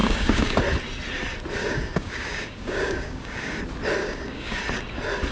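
A mountain biker panting hard while riding, quick even breaths well under a second apart, over a low rumble of wind and tyres on the microphone. A few sharp clicks come in the first second and one about two seconds in.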